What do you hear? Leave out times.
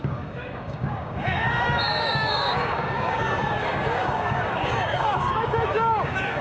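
Football stadium crowd noise with occasional dull thuds of the ball being kicked.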